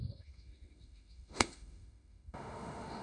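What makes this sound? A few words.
golf club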